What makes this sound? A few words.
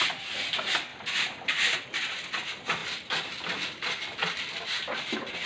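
goat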